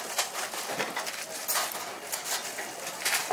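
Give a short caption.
Gloved hands handling gimbap on a bamboo rolling mat: soft rustling and scattered light clicks and taps as fillings are laid on the laver and the roll is pressed and rolled.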